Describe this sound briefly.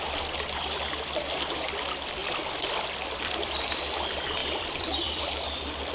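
Shallow stream running and trickling over a stony riverbed, a steady wash of water.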